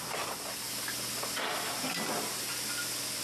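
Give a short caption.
Steady hiss of steam from a Double Fairlie steam locomotive's boiler under steam.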